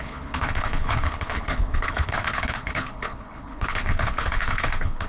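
Typing on a computer keyboard: quick runs of key clicks, with a short lull about three seconds in before the typing picks up again.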